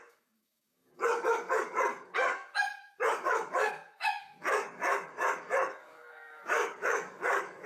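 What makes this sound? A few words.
dog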